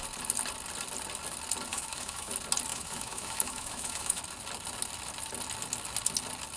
Galena St, Prairie Du Sac, WI, USA - Snowmelt
Water from melting snow running down an aluminum downspout in early December. Recorded with a Tascam DR-40 Linear PCM Recorder.
2 December 2018, ~11:00